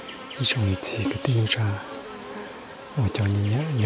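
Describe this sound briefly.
Jungle insects droning steadily in a continuous high-pitched chorus.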